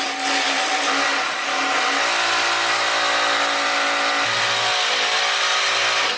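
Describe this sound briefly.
Corded electric drill running at speed as it bores into the wall.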